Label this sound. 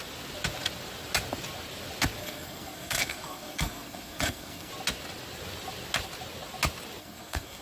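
hand tool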